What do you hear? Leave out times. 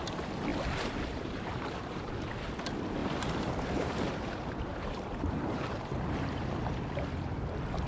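Wind noise on the microphone over the wash of small breaking waves and the splash of kayak paddle strokes, as a kayak is paddled out through the surf.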